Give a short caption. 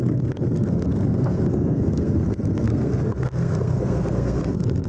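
Storm wind buffeting the microphone as a steady heavy rumble, with heavy rain and irregular sharp taps of raindrops hitting the device.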